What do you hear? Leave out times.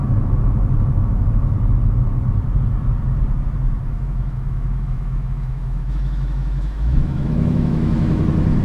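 2018 Mustang GT's V8 heard from inside the cabin, cruising steadily.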